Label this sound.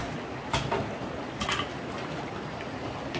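knocking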